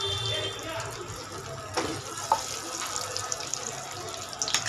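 Breaded bread cubes sizzling as they deep-fry in hot oil: a steady hiss with a couple of sharp clicks, one about two seconds in and one near the end.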